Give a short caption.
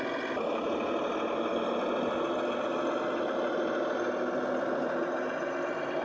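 Reversing beeps from a scale RC truck's sound module.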